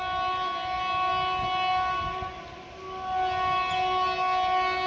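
Locomotive horn of the 12889 Tatanagar–SMVT Bengaluru Express sounding two long blasts, the second starting about two and a half seconds in. It is the warning of a train approaching to run through the station without stopping.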